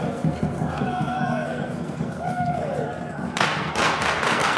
France, Prades, Year of the Tiger / L'année du Tigre - 2010 Year of the Tiger / L'année du Tigre
Happy New Year of the Tiger!